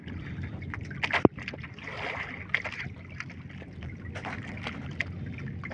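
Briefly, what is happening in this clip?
Wet gillnet hauled hand over hand over the side of an outrigger fishing boat: water dripping and sloshing off the net.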